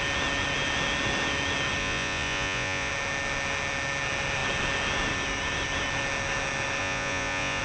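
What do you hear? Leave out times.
Multiplex FunCub radio-controlled model plane heard from a camera on board: the electric motor and propeller whine over a steady rush of air.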